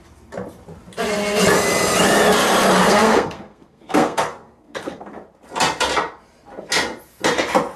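Cordless drill driving screws to fasten a shade's side rail: one sustained run of about two seconds, followed by several shorter bursts.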